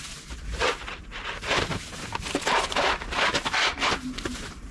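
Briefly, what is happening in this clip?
Food packets and plastic bags rustling and crinkling as they are handled and sorted by hand, with knocks as items are set down on the counter and in a plastic basket.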